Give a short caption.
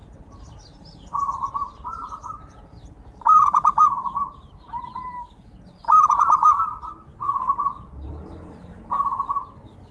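Zebra dove (perkutut) cooing.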